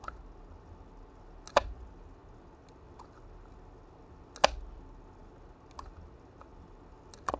Sound effects > Objects / House appliances
FOLYProp-Blue Snowball Microphone, CU Box, Wooden, Boatswain Pipes, Open, Close Nicholas Judy TDC
A wooden boatswain pipe box opening and closing.
Blue-brand, Blue-Snowball, boatswain-pipe, box, close, open, wooden